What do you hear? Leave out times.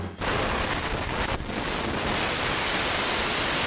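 Tracked rock-drilling rig running with a steady low engine hum and scattered clicks.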